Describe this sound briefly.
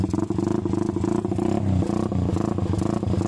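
Honda TMX single-cylinder four-stroke motorcycle engine running through an aftermarket exhaust with a blue-tipped muffler, a steady note whose pitch wavers slightly a few times.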